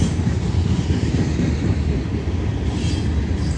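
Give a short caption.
Freight train cars rolling past at close range: a steady heavy rumble and clatter of steel wheels on the rails.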